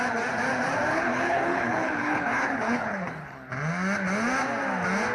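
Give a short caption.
Snowmobile engine revving hard as the sled spins donuts on packed snow.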